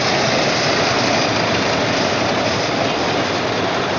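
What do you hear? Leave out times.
A column of M-84 main battle tanks driving past on a city road.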